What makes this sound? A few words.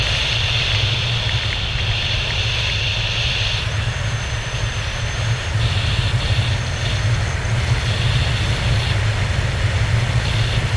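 wind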